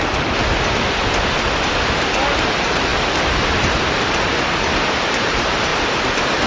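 Steady rush of sea surf breaking on a sandy beach.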